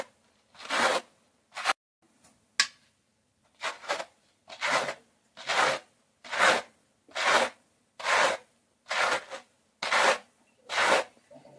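Dog fur being carded between two small wooden-backed dog brushes: a regular series of scratchy brushing strokes, a little under one a second, with a pause about one and a half seconds in.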